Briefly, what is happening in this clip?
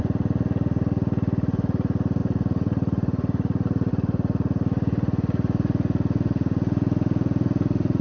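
Motorcycle engine running steadily under way.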